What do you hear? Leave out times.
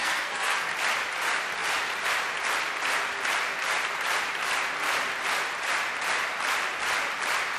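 Concert audience applauding.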